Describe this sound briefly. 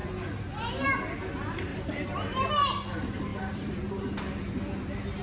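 Children's voices calling out in short high-pitched bursts over a steady background of indoor chatter.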